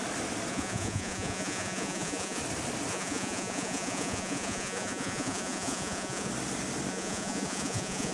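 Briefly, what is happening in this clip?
Turbine helicopter running on the ground with its main rotor turning: a steady turbine whine and rotor noise.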